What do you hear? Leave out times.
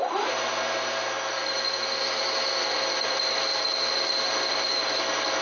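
Emco Super 11 CD metal lathe starting up.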